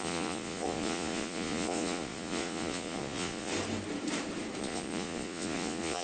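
Spoon scraping thick chutney paste out of a stainless-steel mixer-grinder jar into a steel bowl: irregular light clicks and scrapes of metal on metal.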